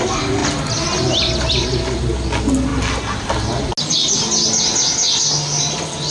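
Small birds chirping in short, falling chirps: a few at first, then a quick run of many after a brief break about halfway through.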